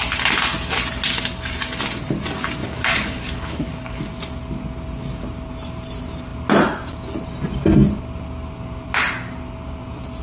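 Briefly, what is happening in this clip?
Pressed powder blocks crushed by hand: irregular sharp crunches, some in quick clusters with short crumbling trails.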